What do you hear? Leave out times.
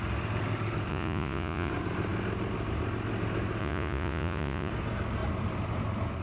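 An engine running steadily with a constant low hum, over busy outdoor background noise.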